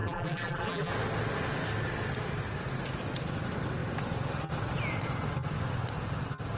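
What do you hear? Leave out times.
Road traffic.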